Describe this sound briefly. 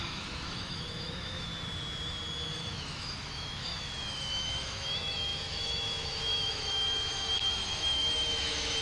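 Hobbyking Talon V1 quadcopter's four brushless motors and propellers whining in flight, the high pitch wavering up and down as it manoeuvres.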